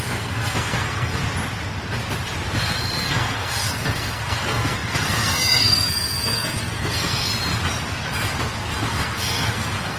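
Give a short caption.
Double-stack intermodal freight train rolling steadily past: a continuous rumble and clatter of container well cars on the rails.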